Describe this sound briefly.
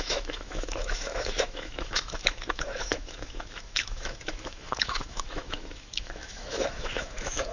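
Close-miked biting and chewing of browned, roasted meat rolls: a steady stream of wet, crackly mouth sounds.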